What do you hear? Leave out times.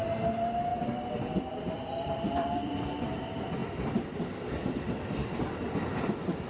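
Electric commuter train pulling out of the station.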